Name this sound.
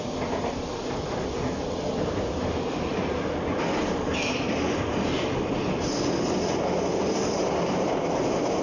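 metro train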